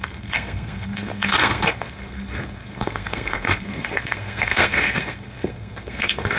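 A shipped package being opened by hand: packaging crinkling and tearing in short bursts with scattered clicks, the loudest a sharp snap near five seconds in.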